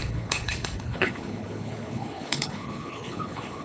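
A few light clicks and taps from handling a makeup brush and a pressed-powder compact, most of them in the first second and one more about two and a half seconds in. A faint, thin, wavering tone comes in during the last second and a half.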